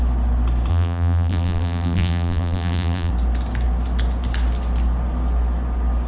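Typing on a computer keyboard: a quick run of keystrokes that starts about one and a half seconds in and stops about five seconds in, over a steady low hum.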